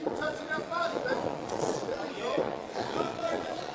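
People's voices talking and calling out indistinctly, with no clear words.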